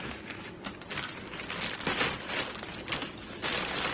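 Clear cellophane gift-basket wrapping crinkling and crackling as it is pulled open by hand. It comes in irregular crackles and gets louder near the end.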